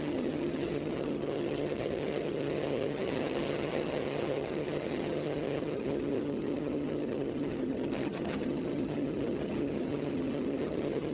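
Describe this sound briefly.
Vehicle driving at speed: a steady heavy rumble of road and wind noise with an engine note that rises and falls a few times.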